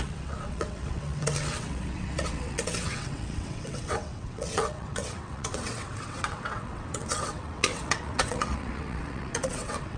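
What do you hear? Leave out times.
Utensils clinking and scraping against a bowl as salad is stirred and tossed, in many irregular sharp clicks, over a steady low background hum.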